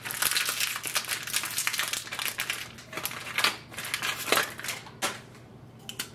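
Plastic crinkling and crackling as the orange protective seal tape is peeled off an HP ink cartridge and the plastic packaging is handled. The crackling runs for about five seconds, then gives way to a few light clicks.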